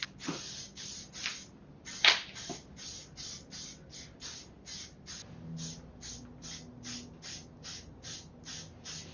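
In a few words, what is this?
spray can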